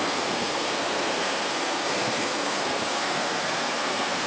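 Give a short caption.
Oxy-fuel flame-cutting torches on a CNC gantry bevel-cutting machine hissing steadily as they cut thick steel plate.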